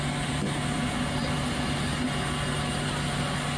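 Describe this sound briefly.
A motor vehicle engine running steadily.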